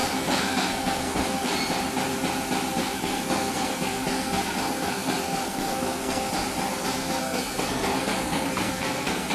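Plastic injection moulding machine running in its charging stage, with the screw turning to take up plastic for the next shot. Its hydraulic drive gives a steady hum with several fixed tones over a fast, even rattle of clicks.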